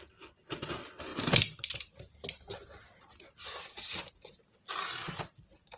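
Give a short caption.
Utility knife slitting the packing tape on a corrugated cardboard shipping box: irregular scrapes and clicks of the blade and box.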